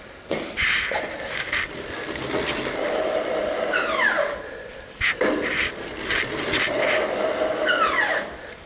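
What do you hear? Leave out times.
Bicycle being wheeled and manoeuvred, with clicks and knocks from the frame and wheels, and two longer scraping stretches, each ending in a falling squeal.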